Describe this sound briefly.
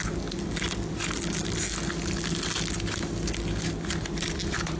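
Soft clay being squeezed, torn apart and pressed onto slime topped with foam beads and glitter: a steady run of small crackling and tearing sounds.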